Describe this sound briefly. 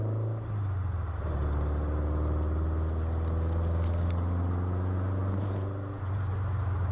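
Birkin Seven's engine heard from the open cockpit, rising in revs while pulling through a gear.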